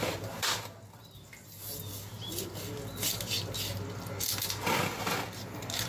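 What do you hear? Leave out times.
A knife scraping scales off a Nile tilapia on a wooden chopping block: irregular short scraping strokes and knocks, some sharper than others, over a low steady hum.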